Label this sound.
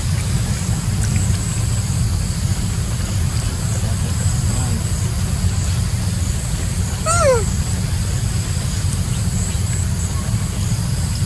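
monkey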